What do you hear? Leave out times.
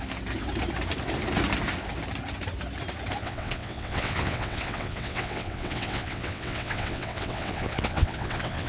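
A flock of domestic pigeons cooing and flapping as they crowd in to feed on scattered grain, with frequent short wing claps and flutters.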